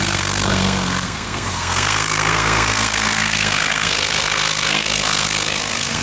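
CFMOTO Gladiator X1000 ATV on Camso snow tracks, its twin-cylinder engine revving hard under load as the tracks churn through deep powder, with a loud rushing hiss of spraying snow over it. The revs drop briefly about one and a half seconds in and again near the end, then climb back.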